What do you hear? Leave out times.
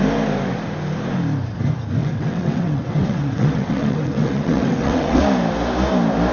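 Snowmobile engine running as the machine rides across lake ice, its pitch rising and falling with the throttle.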